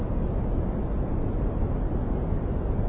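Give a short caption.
Steady brown noise: an even, deep hiss with most of its energy in the low end, fading off toward the highs, unchanging throughout.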